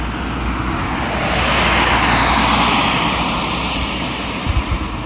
Soundscapes > Urban
auto17 copy
traffic, car, vehicle